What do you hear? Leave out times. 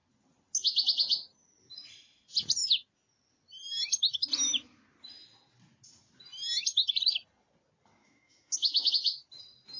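Common linnet singing.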